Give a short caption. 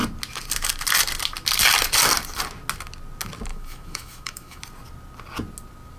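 A Panini Stars and Stripes trading-card pack wrapper being torn open.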